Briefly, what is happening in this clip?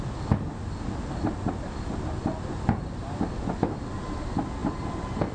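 Aerial fireworks shells bursting.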